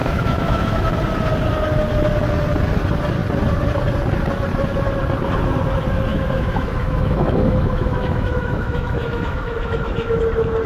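Wind and tyre noise from an e-bike riding along a paved road, a steady rumble, with a thin whine slowly falling in pitch underneath.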